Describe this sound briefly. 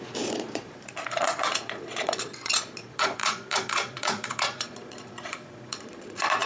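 Pull chain on an Encon Empress ceiling fan being worked by hand: a string of irregular clicks from the pull-chain switch and light metallic rattling and clinking of the chain.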